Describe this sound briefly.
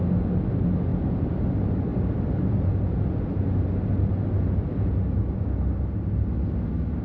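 Heavy trucks' diesel engines in road traffic, a steady low rumble.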